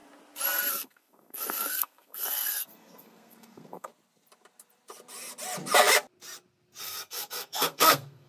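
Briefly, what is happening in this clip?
Cordless drill running into pine boards.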